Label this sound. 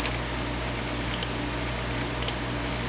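computer mouse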